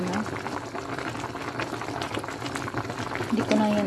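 Sinigang broth with salmon bubbling at a boil in a pot: a steady crackle of many small pops and bubbles.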